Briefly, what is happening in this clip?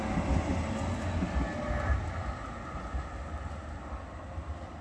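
Oslo SL18 (CAF Urbos) articulated low-floor tram passing on street track.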